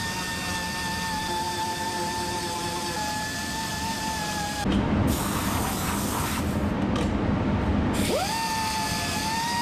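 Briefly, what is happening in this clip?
Small high-speed rotary sanding tool whining as it grinds down the excess cured carbon fibre on a bike frame's down tube, profiling the repair back to the original wall thickness.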